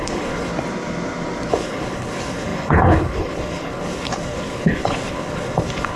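Wooden spoon stirring and folding whipped cream into a thick custard in a ceramic mixing bowl: scattered light taps and scrapes against the bowl, with one louder knock about two and a half seconds in.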